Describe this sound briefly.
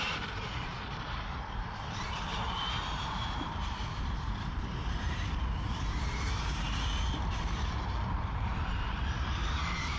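Serpent SRX8 GTe 1/8 electric GT RC car's brushless motor whining around the track, its pitch rising and falling again and again as it speeds up and slows.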